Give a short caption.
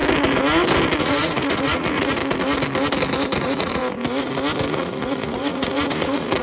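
Car engine revved hard in a quick string of blips, each rising and falling.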